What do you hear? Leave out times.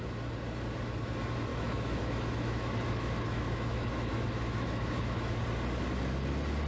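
Small Cessna's four-cylinder piston engine and propeller running steadily, heard inside the cabin.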